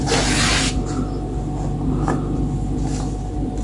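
Paper page of a colouring book being turned: one soft swish of paper about half a second in, then faint rustling and a light tap.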